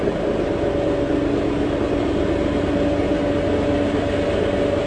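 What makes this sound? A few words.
locomotive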